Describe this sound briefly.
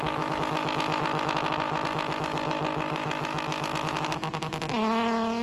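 Car engines revving hard with tyre squeal during drifting and burnouts.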